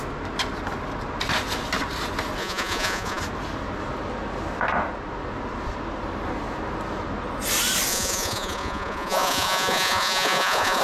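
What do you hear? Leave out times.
Air blower blasting air, slightly less powerful than a compressor.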